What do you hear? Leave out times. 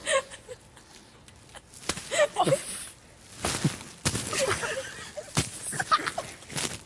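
Stifled gasps and suppressed laughter, broken by several sharp soft thuds of cupcakes hitting a seated person.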